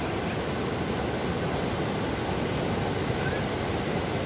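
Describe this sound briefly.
Ocean waves breaking and washing up a sandy beach: a steady, even rush of surf.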